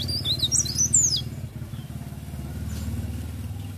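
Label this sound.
songbird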